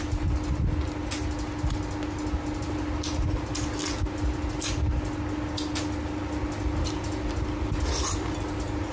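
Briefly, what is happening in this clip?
Close-up eating sounds from a man chewing cooked shrimp and greens by hand: irregular mouth clicks and smacks over a steady low hum.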